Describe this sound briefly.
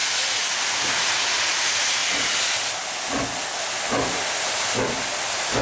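Steam locomotive Princess Elizabeth, an LMS Princess Royal class Pacific, starting away: steam hissing.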